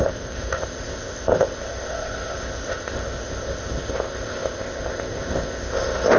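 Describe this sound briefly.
Old wooden poles knocking against each other as they are picked up and dropped onto a log pile: a few single knocks spread apart.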